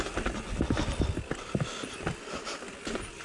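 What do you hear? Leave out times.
Mondraker Level R e-mountain bike clattering down a rocky trail: tyres knocking over stones and the bike rattling in quick, irregular hits.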